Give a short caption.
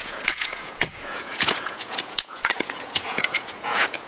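Small axe chopping a piece of hardwood held upright on a stump, shaping it into a splitting wedge.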